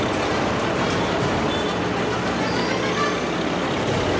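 Vintage Farmall tractor engines running steadily as the tractors drive slowly past, one after another.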